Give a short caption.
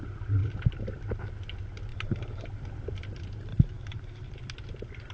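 Muffled underwater sound picked up by a submerged camera in murky water: scattered small clicks and water movement.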